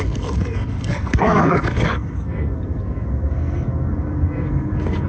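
Dogs at rough play, with dog vocalizations: a brief one right at the start and a louder, half-second one about a second in, then a quieter stretch.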